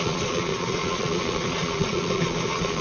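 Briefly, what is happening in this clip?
KitchenAid stand mixer running at a steady speed, its flat beater turning through thick peanut butter cookie dough in a stainless steel bowl.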